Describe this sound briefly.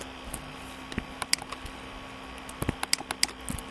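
Steady electrical hum of a running computer.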